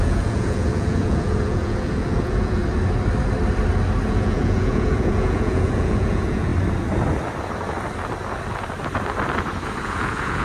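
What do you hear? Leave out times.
Ferry's diesel engines running with a steady low rumble and a constant hum, heard from the open deck.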